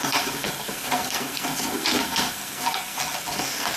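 Small clicks, taps and scrapes of thin boiled wooden sticks being pushed and fitted by hand into a wooden bending jig, with a few sharper clicks near the start and twice about two seconds in.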